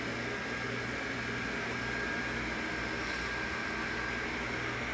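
Steady drone of a saltwater aquarium system's pumps and fans, with a low hum and a thin, steady whine running through it.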